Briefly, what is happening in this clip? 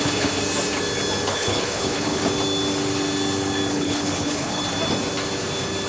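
Kolbus DA 240 hardcover case maker running: a steady machine hum with several held tones under a busy clatter of quick clicks and knocks from its moving parts.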